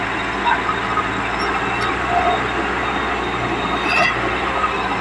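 Hitachi crawler excavator running steadily, its diesel engine and hydraulics working as it moves its boom while climbing onto a truck's lowbed trailer.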